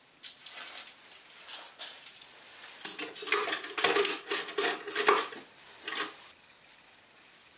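Small metal tools clinking and clattering as they are set down on a wooden cabinet shelf, with a cluster of louder knocks and rattles about three to six seconds in.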